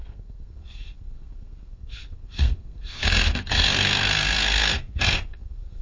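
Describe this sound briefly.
Cordless drill driving a screw through a metal pipe strap into a wooden post.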